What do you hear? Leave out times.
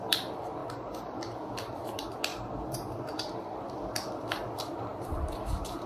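Sheet of origami paper being folded and creased by hand: rustling and scattered small, sharp crinkles as fingers press and slide along the folds, over a faint steady hiss.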